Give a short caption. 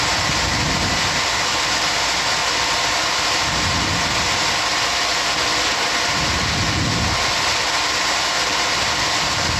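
Steady hiss with a faint electrical hum from an open audio line.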